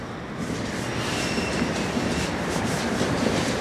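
Steady rushing, rumbling noise of a passing vehicle, swelling over the first second and then holding, with a faint high-pitched whine partway through.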